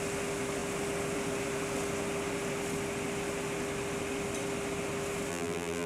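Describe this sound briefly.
Steady mechanical din of fire apparatus running at a fireground: engines driving their pumps while hose lines and a ladder pipe spray water.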